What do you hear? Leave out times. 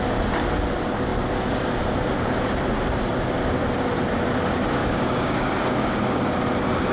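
Excavator's diesel engine running steadily, with a constant whine over the engine noise.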